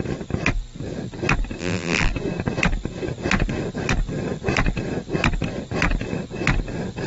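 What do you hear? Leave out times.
Wooden stamping hammers on a model Bessler perpetual-motion wheel, lifted in turn by the turning axle's pegs and dropping back. They make a steady run of sharp knocks.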